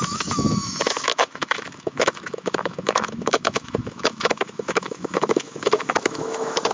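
Sped-up digging with a shovel: rapid, irregular clicks and knocks of the blade in soil and stones. A thin wavering tone comes first and stops about half a second in.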